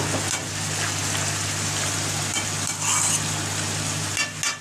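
A spoon stirring diced Olivier salad dressed with mayonnaise in a bowl, making a steady wet mixing noise. The spoon clicks sharply against the bowl several times, three times in quick succession near the end.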